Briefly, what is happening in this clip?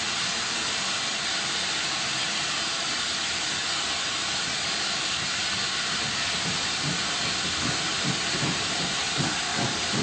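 Loud steady steam hiss from a US Army S160 steam locomotive on the move, heard from onboard the train, with a quick rhythmic pulsing underneath.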